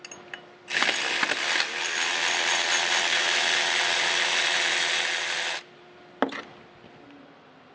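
Cordless ratchet running for about five seconds as it spins off the turbocharger-to-exhaust nuts, followed by a single sharp click.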